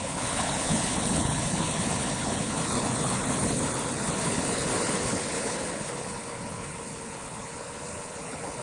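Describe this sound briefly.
Quadcopter drone's electric motors and propellers whining steadily over a rushing wind noise.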